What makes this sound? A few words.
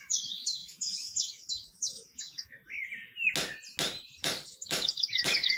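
hammer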